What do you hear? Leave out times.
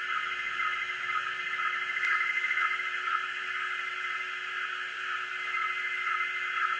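Audio output of a Yaesu FRG-7 shortwave receiver tuned to the JMH Tokyo radiofax signal: a steady hiss of band noise, cut off above and below by the receiver's filter. The weak fax signal is buried in the noise because propagation is very marginal. A faint steady low tone runs underneath.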